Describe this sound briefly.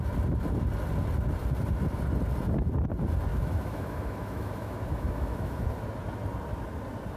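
Wind buffeting the microphone on a moving golf cart, over the cart's steady running noise.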